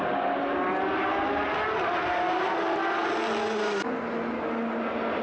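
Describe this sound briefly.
Endurance race cars passing one after another, their engine notes sweeping down in pitch again and again, several overlapping at times.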